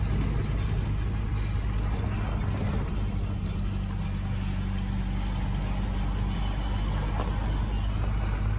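A vehicle driving on a gravel road, heard from inside the cab: a steady engine drone with tyre rumble over the gravel.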